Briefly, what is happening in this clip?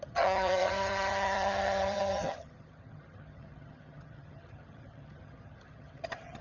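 Battery-powered handheld strapping tool working on a plastic strap: two short whirring bursts as its motor tensions the strap.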